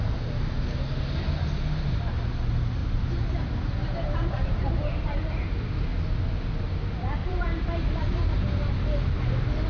國立台灣大學公共衛生學院, Taipei City - In the Plaza
In the Plaza, Under the tree, Group of elderly people and their care workers, Traffic Sound, Bird calls
5 July, ~16:00